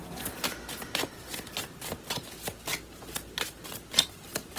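A deck of oracle cards being shuffled by hand: a quick, irregular run of crisp card snaps, about three or four a second.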